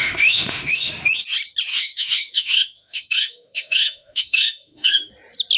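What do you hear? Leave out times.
Long-tailed shrike (cendet) singing: sharp, separate high calls with short pauses between them.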